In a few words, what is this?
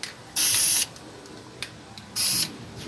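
spray paint can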